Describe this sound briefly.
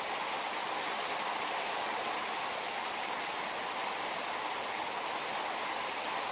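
Heavy rain pouring steadily, an even, unbroken hiss of drops falling on a shade net and a parked car.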